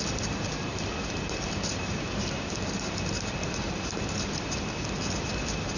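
Knitting needles clicking faintly and irregularly as stitches are knitted on circular needles, several small ticks a second with a light scratch of yarn.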